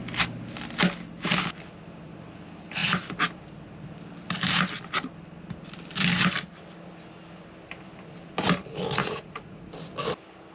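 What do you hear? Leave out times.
Kitchen food preparation.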